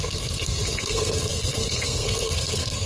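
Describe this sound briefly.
Sliced onions sizzling as they fry in hot oil in a handi, a steady dense sizzle full of small crackles, with a low rumble underneath.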